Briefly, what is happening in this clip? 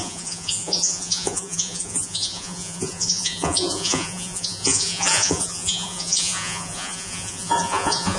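Moringa-leaf omelette patty frying in hot oil in a stainless steel pan.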